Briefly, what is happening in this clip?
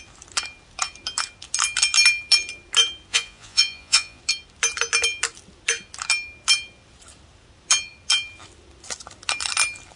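Wooden toothpicks held in gloved fingers tapping an empty glass beer stein: irregular light clinks, each with a short glassy ring, broken up by quick runs of rapid taps.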